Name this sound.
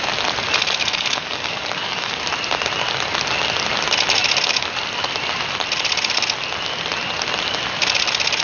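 rain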